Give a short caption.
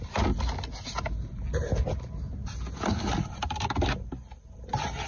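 Irregular clicks, knocks and rattles of hand tools, screws and plastic trim panels being handled while a car's dashboard and steering-column covers are taken apart, with a few louder knocks among many small ones.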